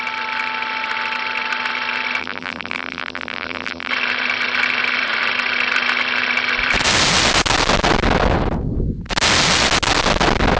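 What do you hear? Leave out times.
A low sustained drone with steady tones slowly swells.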